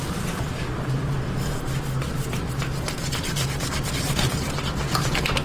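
A heavy kitchen knife sawing and scraping through the head and collar of a large yellowtail (daebang-eo) on a cutting board, a rapid run of rasping strokes, over a steady low hum.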